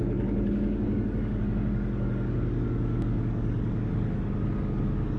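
An-2 biplane's nine-cylinder Shvetsov ASh-62 radial engine and propeller running loud and steady, heard from inside the cockpit as the ski-equipped plane taxis across snow.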